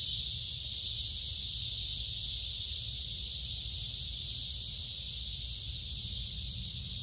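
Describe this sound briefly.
A chorus of cicadas singing.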